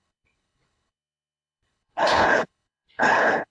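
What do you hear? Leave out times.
A person breathing hard while straining through chin-ups.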